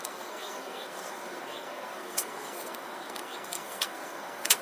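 House finches chirping, short repeated notes mostly in the first half, over a steady hiss. A few sharp clicks cut in, the loudest about three quarters of the way through.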